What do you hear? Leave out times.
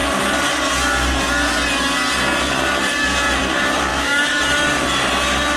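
Two radio-controlled 3D aerobatic helicopters flying together, their motors and rotors whining, the pitch rising and falling as they manoeuvre.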